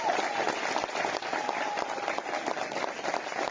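Crowd of guests applauding, dense steady clapping with a few voices cheering over it.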